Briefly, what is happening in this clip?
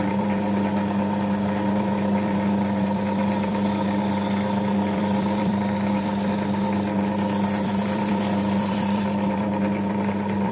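Centre lathe running steadily under power, its motor and geartrain giving a constant hum with an even pitch.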